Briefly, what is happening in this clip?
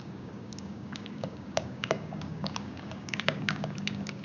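Silicone spatula stirring thick chocolate ganache in a glass bowl.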